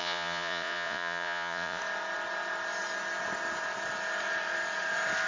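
A steady mechanical hum with a thin held whine and hiss, without change.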